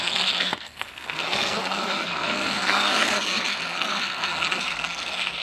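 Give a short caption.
Plastic toy truck pulled on a string over dry ground.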